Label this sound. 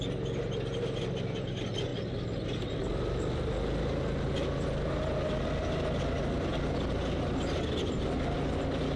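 dune buggy engine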